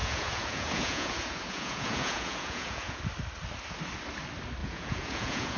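Rushing and splashing of water along the hull of a 1964 Buchanan sailing yacht moving fast under sail, with waves breaking against the bow, mixed with wind buffeting the microphone. It surges unevenly and grows louder near the end.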